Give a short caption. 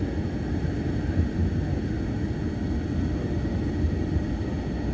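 Yongin EverLine light-metro train running, heard from inside the car: a steady rumble under a thin high whine. It slows into a station.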